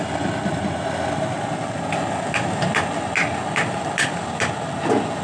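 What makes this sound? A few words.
kitchen sounds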